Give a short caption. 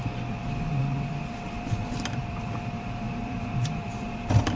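A steady machine hum with a faint high whine running under it, broken by a few short scrapes and clicks of hands handling a laptop logic board.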